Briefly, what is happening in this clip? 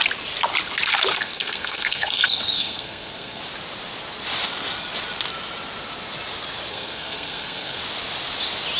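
Steady trickle of a small forest creek.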